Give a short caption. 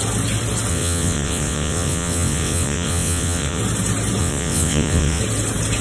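Kitchen sink tap left running: a steady hiss of flowing water.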